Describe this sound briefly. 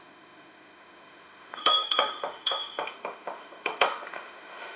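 A spoon stirring a little liquid in a small glass tumbler, clinking quickly against the glass about a dozen times, each clink ringing briefly.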